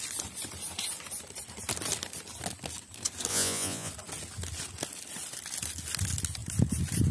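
Dry grass of a greater coucal's nest rustling and crackling as it is parted by hand, with louder rustling near the end.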